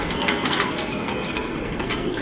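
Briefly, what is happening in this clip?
Rapid light clinking over a steady low rushing noise.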